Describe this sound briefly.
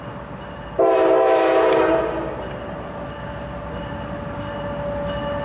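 Nathan K5LA five-chime horn on a CSX GE ET44AH locomotive sounding two blasts.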